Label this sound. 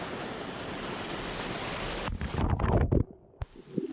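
waterfall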